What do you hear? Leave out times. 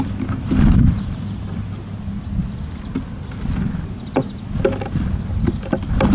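Birds feeding at a bird feeder: irregular sharp taps and clicks of pecking at seed.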